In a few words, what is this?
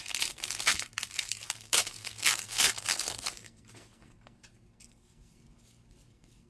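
card pack wrapper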